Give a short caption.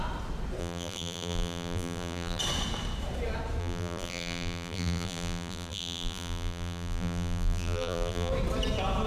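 Badminton play echoing in a large sports hall: sharp cracks of rackets hitting the shuttlecock, footfalls, and short high squeaks of court shoes on the wooden floor, with voices of players in the background.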